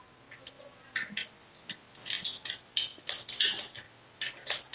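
Mustard seeds popping in hot cooking oil in a pan: a few sharp pops at first, becoming quicker and louder from about two seconds in as the seeds splutter.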